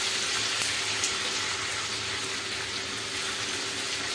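Ginger-garlic paste sizzling steadily in hot oil in a non-stick kadhai, being fried toward golden brown while it is stirred with a spatula; the sizzle eases a little over the seconds.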